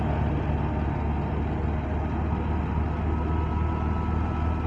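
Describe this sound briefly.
Tractor-driven wheat thresher running steadily: the Fiat 640 tractor's diesel engine under load, with the thresher's drum and blower whirring as it blows out chaff. A steady drone with a faint high whine above it.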